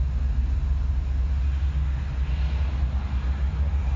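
A video installation's soundtrack playing over loudspeakers: a loud, deep, steady rumbling drone with a rapid flicker in the bass, and a hissing swell about halfway through.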